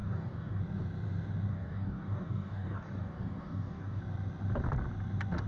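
70-horsepower outboard motor running at low speed with a steady low hum. A single sharp knock sounds about five seconds in.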